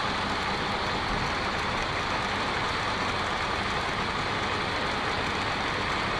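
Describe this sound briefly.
Heavy engine idling steadily.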